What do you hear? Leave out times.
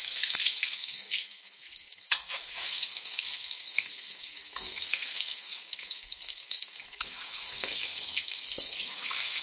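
Turmeric-and-salt-rubbed boiled eggs sizzling as they fry in hot oil in a kadai.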